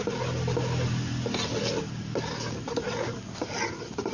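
A metal spoon scraping round a large metal pot and knocking against its side while stirring thick jackfruit halwa, with irregular short clicks over the scrape.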